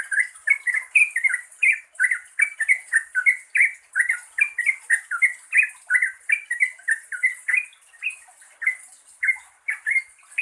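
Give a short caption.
Yellow-vented bulbul (trucukan) calling in a fast, continuous run of short bubbly chirps, the call used to lure or rouse rival bulbuls.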